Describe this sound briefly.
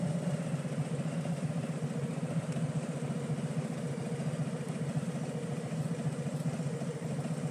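Motorcycle engine running steadily at low speed, heard from on the bike.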